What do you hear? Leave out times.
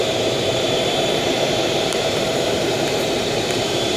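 F/A-18 jet engine noise heard from inside the cockpit in flight, running steadily without change.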